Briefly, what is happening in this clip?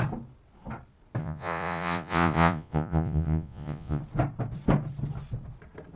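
Particleboard panels of an IKEA Alex drawer unit being handled and fitted together.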